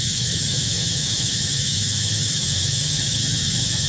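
Steady high-pitched buzzing chorus of insects in the trees, with a low hum beneath it.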